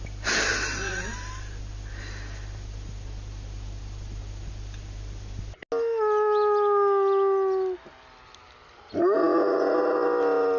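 A dog howling: two long, drawn-out howls that each slowly fall in pitch, beginning about halfway through after a stretch of low hum.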